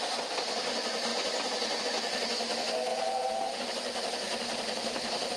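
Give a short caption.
Steady running noise of a narrow-gauge steam train, heard from an open carriage window right behind its Double Fairlie locomotive: wheels on rail, carriage rattle and a constant hum.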